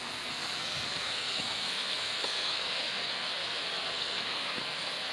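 Steady rush of falling water from a waterfall, an even hiss that runs without pause.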